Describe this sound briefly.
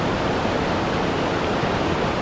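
Steady rush of a waterfall cascading down a rocky mountain gorge.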